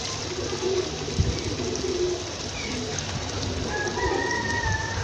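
A pigeon cooing in the background, several short low calls, over a steady hiss from the masala cooking in the pot. A brief higher whistling note sounds about four seconds in.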